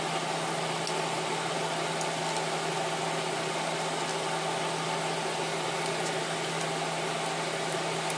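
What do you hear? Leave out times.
Steady mechanical hum.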